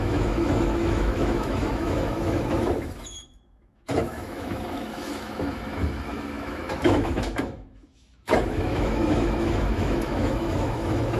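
Motorised flatbed offset lithography proof press running, its blanket cylinder carriage travelling along the toothed racks over plate and paper: a steady mechanical whir and rumble. It is broken by short silences about every four seconds and is quieter after the last one.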